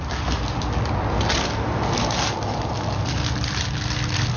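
Clear plastic bag crinkling and rustling as it is handled, over a low steady hum.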